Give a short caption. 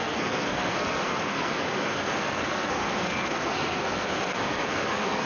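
Steady outdoor hiss with a few faint bird chirps.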